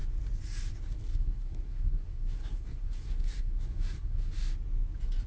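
Felt-tip marker writing on paper: a series of short, scratchy strokes at an irregular pace, over a steady low hum.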